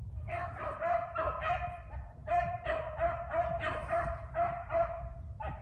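Beagles baying on a rabbit's track: a pack in full cry, with overlapping, repeated bays about three a second that fade away near the end.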